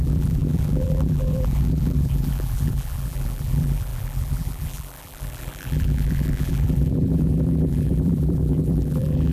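Wind buffeting the microphone outdoors: a loud, steady low rumble that eases off briefly about halfway through. Two faint short beeps can be heard about half a second in.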